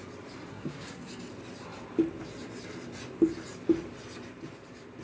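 Marker pen writing on a whiteboard: faint scratchy strokes, with several short ticks as the tip meets the board.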